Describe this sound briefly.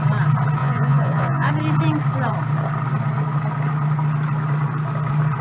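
Electric food processor motor running steadily with an even hum, its blade whipping garlic into toum while oil is drizzled in slowly through the feed tube.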